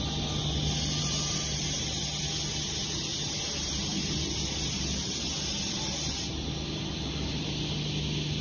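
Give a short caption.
Automatic edge banding machine running: a steady motor hum under a constant high hiss.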